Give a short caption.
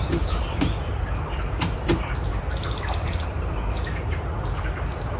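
A flock of young broiler chickens cheeping over and over in short high chirps, mixed with soft low clucks. A few sharp clicks stand out, with a steady low rumble of the shed underneath.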